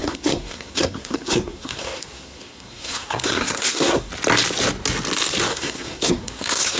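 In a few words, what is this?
slime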